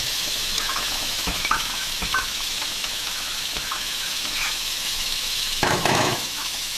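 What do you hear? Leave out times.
A stainless steel pot of rice boiling on a gas hob, a steady hiss, while a spoon stirs it with light clinks against the pot.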